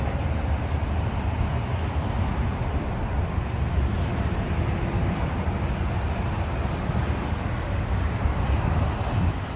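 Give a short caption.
Jet engine noise from a Korean Air Boeing 737-900ER coming in to land.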